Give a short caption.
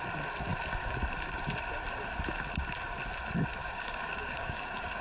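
Underwater ambience recorded by a camera: a steady hiss carrying several fixed whining tones.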